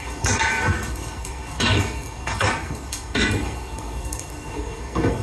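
Large knife blade knocking and scraping in a bowl of burnt ash: about half a dozen sharp knocks, the first few with a brief metallic ring.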